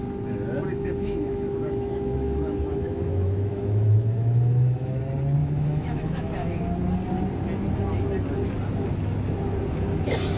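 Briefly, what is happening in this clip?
Ikarus 415T trolleybus riding under way, heard from inside.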